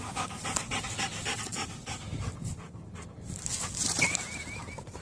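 A dog panting fast close by, the breaths fading after about two seconds. Around four seconds in there is a short, high, wavering whine.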